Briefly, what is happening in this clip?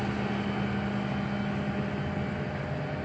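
Flatbed tow truck's engine idling, a steady low hum that does not change.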